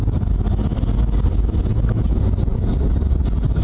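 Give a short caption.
A car driving through city traffic, heard from inside the cabin through a dashcam's microphone: loud, steady engine and road rumble with light rattling.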